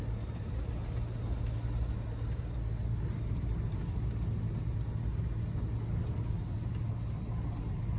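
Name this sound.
van engine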